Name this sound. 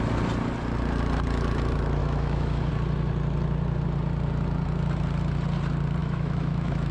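snow blower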